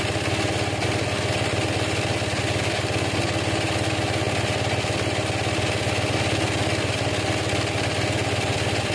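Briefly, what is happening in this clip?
A band sawmill running steadily, its blade cutting lengthwise through a large log: a constant, unbroken machine drone with a hiss of sawing over it.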